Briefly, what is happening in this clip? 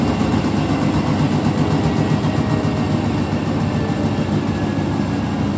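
Beko WTK104121W front-loading washing machine on its intermediate spin: the motor and drum run with a steady drone.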